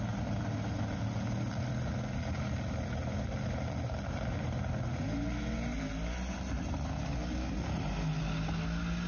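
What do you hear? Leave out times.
Manual-transmission drag cars' engines running, with people talking.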